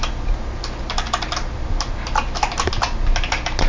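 Computer keyboard being typed on: a run of quick, irregular keystrokes over a faint, steady low hum.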